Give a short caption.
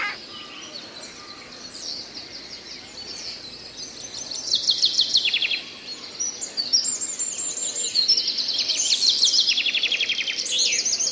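Woodland songbirds singing: repeated rapid high trills, with short sharp calls sweeping down in pitch between them, over a faint steady hiss of background noise.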